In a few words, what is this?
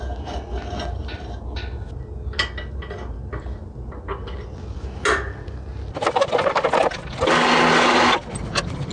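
electric motor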